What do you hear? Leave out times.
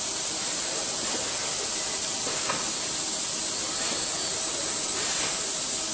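Steady, loud hissing machine noise of a car-body assembly line, with faint clicks and tones mixed in.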